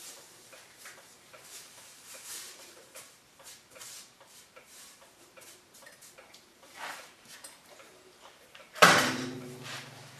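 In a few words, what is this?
hammer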